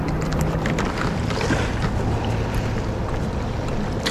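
Wind on the microphone and sea washing against shoreline rocks, a steady rushing noise with a low steady hum underneath. A few sharp clicks come near the end.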